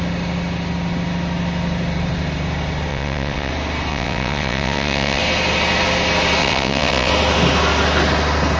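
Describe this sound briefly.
Steady low hum of a berthed ship's on-board machinery running.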